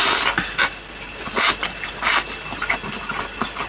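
A person slurping instant noodles into the mouth, a longer slurp at the start and two short ones later, then chewing with small wet mouth clicks.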